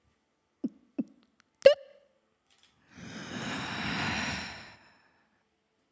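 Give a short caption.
A woman breathing audibly into a close vocal microphone: three long, drawn breaths.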